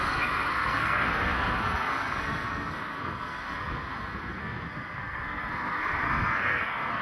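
Wind buffeting the microphone, an uneven low rumble over a steady distant hiss that swells and eases.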